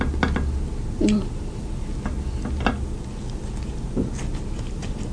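Kitchen scissors snipping through a grilled, sauce-glazed giant cuttlefish: scattered irregular clicks of the blades, over a low steady hum.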